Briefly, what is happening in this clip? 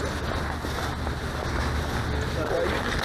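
Indistinct voices of people talking some way off, picked up by the boat's onboard camera.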